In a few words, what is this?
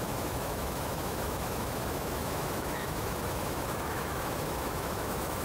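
background noise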